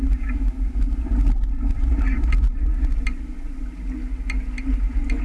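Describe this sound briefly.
Water rushing along the hulls of a small sailing catamaran under way, with wind buffeting the microphone and scattered small knocks and ticks.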